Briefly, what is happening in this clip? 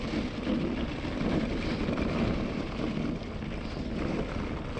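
Mountain bike tyres rolling fast over a forest track covered in dry fallen leaves.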